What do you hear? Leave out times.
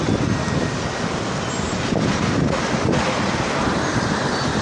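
Steady traffic noise on a city street, with a few short sharp knocks.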